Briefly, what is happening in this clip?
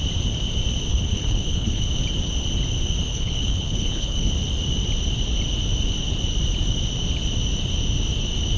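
Night insect chorus of crickets trilling in one continuous, steady high note, over a low background hiss.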